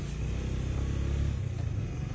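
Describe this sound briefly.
Motorcycle engine running steadily while riding along a rough dirt lane.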